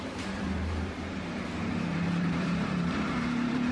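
A low, steady engine-like hum that slowly grows louder, with faint rustling of dry leaves being handled.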